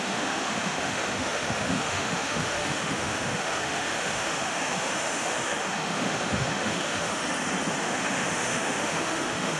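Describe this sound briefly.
Distant jet noise from a Boeing 737-500's CFM56 engines as the airliner lands and rolls out.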